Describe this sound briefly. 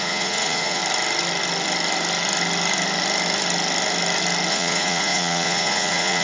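Small twin-cylinder Stirling engine running after being flicked into motion by hand, a steady fast mechanical clatter of its pistons, linkage and flywheel that starts suddenly and grows gradually louder. It is driving a small generator that lights an LED bulb.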